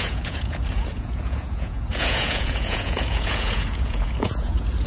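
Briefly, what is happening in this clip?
Black plastic bin bag crinkling and rustling as it is handled around a wire cage, over a steady low rumble.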